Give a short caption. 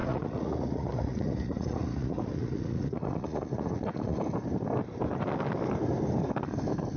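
Wind rushing and buffeting over the microphone of a camera carried on a moving motorcycle, with the motorcycle's engine running underneath.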